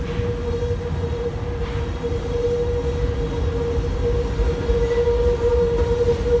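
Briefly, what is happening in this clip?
Inside an MF67 Paris Métro car running through a tunnel: steady low rumble of steel wheels on rail, with a continuous high whine held at one pitch.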